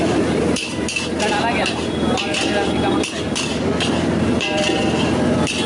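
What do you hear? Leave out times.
Long-handled steel spatula clanking and scraping against a large metal wok as Schezwan fried rice is stirred and tossed, in quick irregular strikes.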